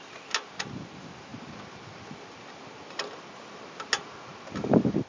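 Scattered small clicks and taps as a screw and a black cover piece are handled and fitted onto a pellet smoker's control board housing, with low rumbles of wind on the microphone, the louder one about four and a half seconds in.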